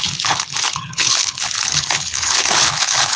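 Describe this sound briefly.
A plastic courier bag crinkling and rustling as it is snipped open with scissors and a plastic case is slid out of it.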